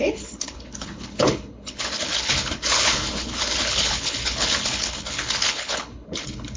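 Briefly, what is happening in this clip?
Tissue paper crinkling and rustling in stretches as it is folded by hand around a small item, with three sharp taps.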